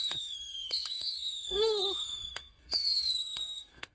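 Fireworks: three whistling shells, each a falling whistle of about a second, with sharp cracks between them.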